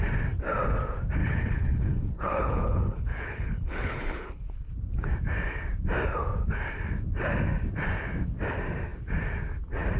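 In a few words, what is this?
breathing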